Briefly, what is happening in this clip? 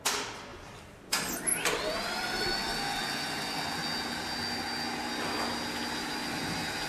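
Old geared elevator hoist machine starting and running: two sharp clacks.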